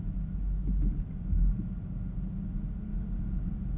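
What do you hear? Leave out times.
Land Rover Discovery driving slowly through a shallow creek.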